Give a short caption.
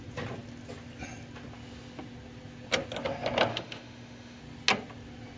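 Light metallic clinks and rattles of lathe tooling being handled and set up in the tool post.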